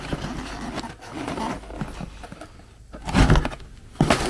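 Cardboard packaging being handled: box flaps rustling and scraping, with a short run of knocks about three and a half seconds in and a single sharp click near the end.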